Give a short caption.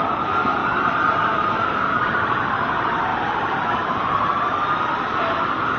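Several emergency-vehicle sirens wailing at once, their pitches sweeping slowly up and down and overlapping.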